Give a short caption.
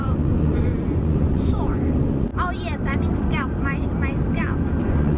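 Road and engine noise inside a moving car's cabin.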